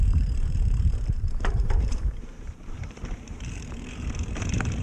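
Mountain bike riding a dirt trail: wind rumbling on the handlebar microphone, with tyre noise and a few sharp rattles from the bike. The rumble eases off for a couple of seconds in the middle and comes back near the end.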